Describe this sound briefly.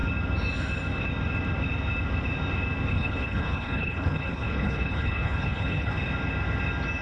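VIA Rail GE P42DC diesel locomotive and its coaches rolling into a station stop, the engine running under a steady high brake and wheel squeal as the train slows.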